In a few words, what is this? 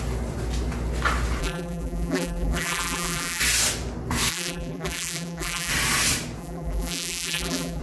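ribbon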